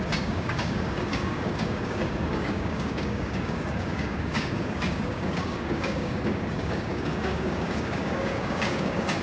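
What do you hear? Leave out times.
Double-stack intermodal freight train rolling past: a steady rumble of cars with wheels clicking over rail joints.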